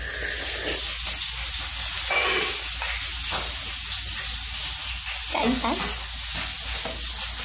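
Steady sizzling of food frying in a pan, with a few light knocks and brief mouth sounds on top.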